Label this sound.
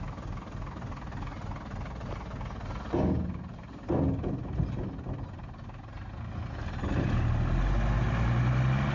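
truck engine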